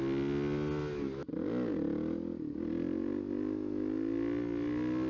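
Single-cylinder engine of a Suzuki DR-Z400 supermoto under hard throttle. About one and a half seconds in it drops out briefly with a quick rise and fall in pitch, like a gear change, then its pitch climbs steadily as it accelerates to lift the front wheel for a wheelie.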